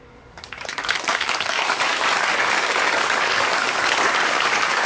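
Crowd applauding: a few claps begin just under a second in and quickly swell into steady, full applause.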